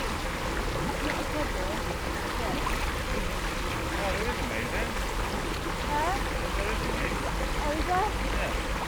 Bondgate Without, Alnwick, UK - overflow and uprising ...
overflow and uprising ... alnwick gardens ... open lavaliers clipped to sandwich box ... placed above one of four outflows of a large man made pond ... also water welling up from the middle of the pool ... only one chance to record so includes the visits of numerous folk ...